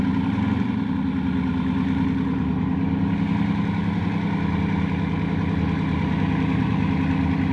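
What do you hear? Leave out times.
Bugatti Chiron's 8.0-litre quad-turbo W16 idling steadily.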